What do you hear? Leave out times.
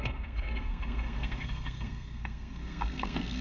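Side-by-side UTV engine running at a steady cruising speed.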